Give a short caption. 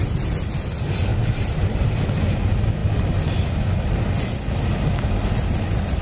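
CSX double-stack intermodal freight train rolling past, its container cars making a steady low rumble of wheels on rail.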